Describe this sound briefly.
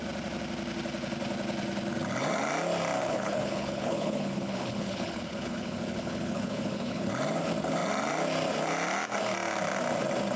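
Ford F-150 pickup's engine idling through a new dual-tip side-exit exhaust, with the throttle blipped several times.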